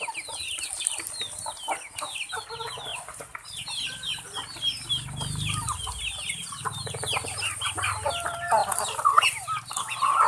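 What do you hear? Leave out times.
A flock of chickens clucking, over constant, rapid, high peeping calls that slide downward.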